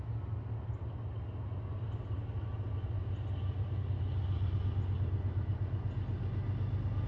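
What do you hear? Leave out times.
Diesel freight locomotive approaching, its low engine rumble growing steadily louder as it draws near.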